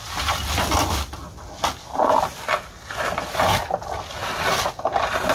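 Hand-held berry picker raking through bilberry bushes: irregular rasping, rustling strokes, roughly one a second, as its tines comb through the twigs and leaves and strip the berries.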